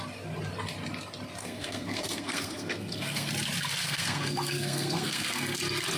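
Water splashing and trickling as a plastic bag of catfish fry is tipped out into a shallow tarpaulin pond, with more small splashes from about two seconds in.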